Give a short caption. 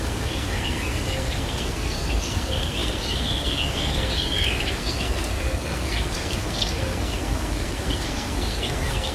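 Several songbirds singing at once in woodland.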